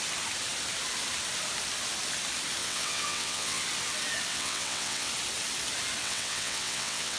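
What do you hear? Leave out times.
Steady hiss of water spraying from the water-play posts and splashing onto the wet floor of an indoor water park. Faint distant voices and calls come through now and then.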